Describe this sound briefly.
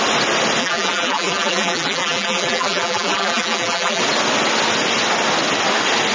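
Steady noise of sawmill machinery running: the conveyors and drives of a hardwood lumber grading line, with a constant hum underneath.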